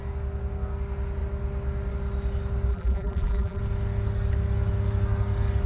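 An engine running steadily: a constant drone with a strong low rumble, growing somewhat louder from about halfway through.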